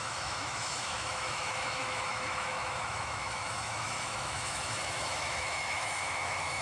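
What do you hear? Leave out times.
Airbus A400M's four TP400-D6 turboprop engines with eight-bladed propellers running as the transport aircraft taxis on the ground after landing: a loud, steady drone with a constant whine on top.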